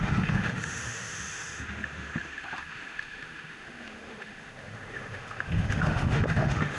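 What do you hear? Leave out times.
Scuba diver breathing through a regulator, heard underwater.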